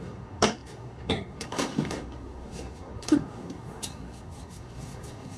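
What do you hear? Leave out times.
Small steel bearing-puller ends and rods clicking and clinking as they are handled in a plastic tool case and tried in a gearbox bearing.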